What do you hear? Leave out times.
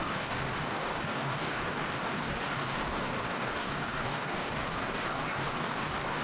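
Small forest creek cascading over logs and rocks: a steady rush of splashing water.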